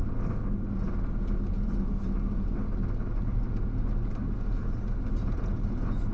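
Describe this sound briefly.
Steady engine and road noise heard from inside a moving bus, a low hum that holds even throughout.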